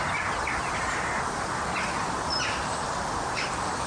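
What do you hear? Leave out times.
Outdoor field ambience.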